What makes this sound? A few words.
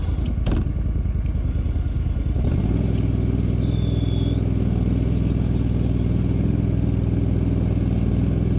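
ATV engine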